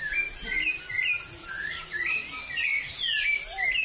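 Wild songbirds singing: a string of short, varied whistled phrases that grows denser and louder near the end.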